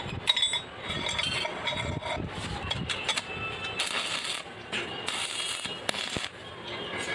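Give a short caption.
Light metal clinks as the rebar-and-threaded-rod C clamp is handled.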